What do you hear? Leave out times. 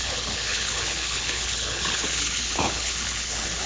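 Filet mignon steaks sizzling in hot oil in a stainless steel skillet.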